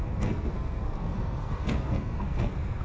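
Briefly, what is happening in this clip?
Wind rumbling on the microphone and rattling of a moving bicycle, with scattered clicks.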